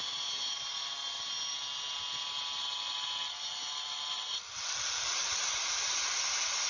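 Electric angle grinder with its disc cutting grooves into a wooden chopping board, a high steady whine. About two-thirds of the way through the sound dips briefly, then turns from a whine to a harsher hiss.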